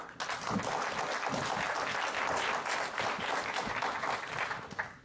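Audience applauding: many people clapping together, starting just after the talk ends and dying away about five seconds in.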